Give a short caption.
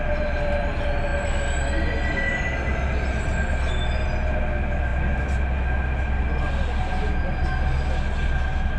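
Delhi Metro train running, heard from inside the carriage: a steady low rumble with a thin, steady high-pitched whine over it.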